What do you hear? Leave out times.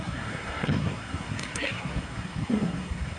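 Sideline sound at an outdoor soccer match.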